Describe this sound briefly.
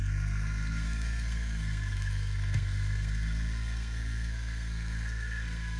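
Quad bike's engine running steadily in low range as the stuck machine tries to pull out of deep bog mud.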